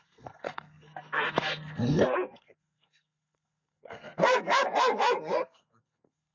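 Playful dog: a stretch of rough growling, then a quick run of about six high yips and barks near the end.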